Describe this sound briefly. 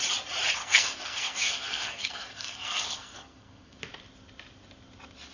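Cardstock being rubbed in quick back-and-forth strokes, pressing glued paper layers flat.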